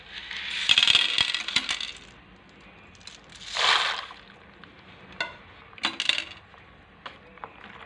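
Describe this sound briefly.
Dry macaroni tipped from a glass bowl into a steel saucepan of hot water, the hard pasta clattering and rattling in three bursts.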